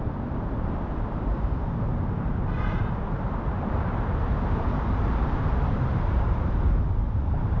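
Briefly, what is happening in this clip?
Car driving through city traffic: a steady low rumble of engine and tyre noise.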